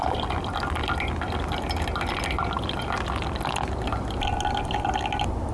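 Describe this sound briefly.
Brewed coffee dripping from a stainless-steel mesh pour-over filter into the vessel beneath.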